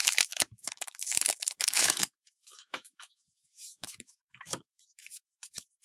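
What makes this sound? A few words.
booster pack wrapper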